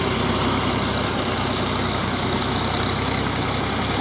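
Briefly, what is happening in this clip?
Tractor diesel engine running steadily while pulling a straw roll baler, with a steady whine over the engine note.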